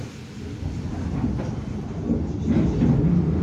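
Metro train starting to move off: a low rumble that builds steadily in level, with a faint steady hum joining in about two and a half seconds in.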